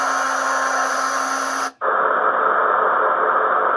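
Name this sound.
sound machine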